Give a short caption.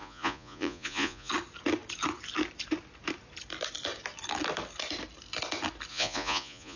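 Teeth biting into a large clear block of hard ice held at the mouth.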